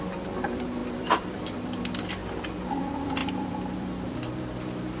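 Scattered light clicks and taps of a knock sensor and its bolt being handled and fitted by hand against the engine block. The sharpest click comes about a second in and a quick little cluster follows around two seconds, over a steady background hum.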